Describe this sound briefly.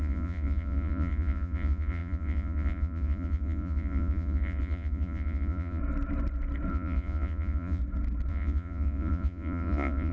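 Steady wind rush and road rumble on the microphone of a camera mounted on a moving bicycle, loudest in the low end and unchanging throughout.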